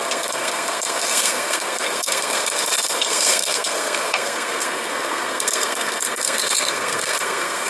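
Metal climbing gear — carabiners and quickdraws racked on a harness — clinking and jingling in scattered bursts as a climber moves up rock, with one sharper click about four seconds in.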